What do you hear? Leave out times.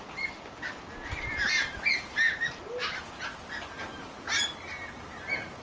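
White-winged choughs calling as they feed.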